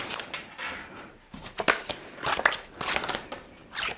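Tarot cards being shuffled and handled: an irregular run of quick clicks.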